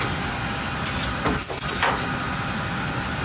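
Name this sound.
metal jingle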